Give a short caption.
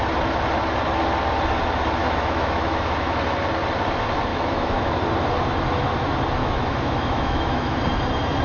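JR Shikoku 7200 series electric train pulling out of a station platform: a steady running noise with a faint steady whine.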